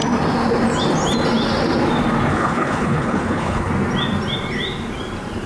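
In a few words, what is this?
birds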